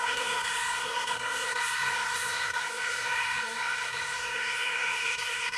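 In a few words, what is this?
tractor engine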